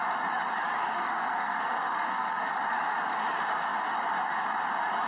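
A huge flock of snow geese calling together, a steady, unbroken din of countless overlapping calls.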